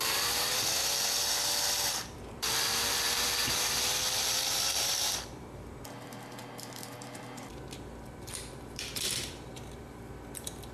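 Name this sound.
electric screwdriver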